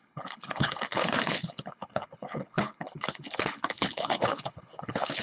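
Clear plastic shrink wrap being torn and crinkled off a cardboard trading-card box: dense, crackly rustling with one sharp snap about two and a half seconds in.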